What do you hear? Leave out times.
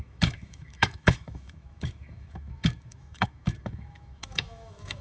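Irregular clicks, taps and knocks of hands-on food preparation: a metal spoon scraping seeds from a green papaya, a wooden pestle pounding in a brass mortar, and a knife slicing onion on a wooden cutting board.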